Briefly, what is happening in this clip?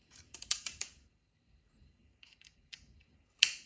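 Small sharp clicks of tiny screws and a hex key being handled at a 3D printer's extruder head.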